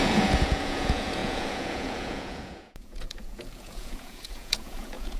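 Wind buffeting the microphone, a loud rushing noise with gusty low rumble that fades and cuts off abruptly about two and a half seconds in. After that comes quieter low wind rumble with a few faint clicks.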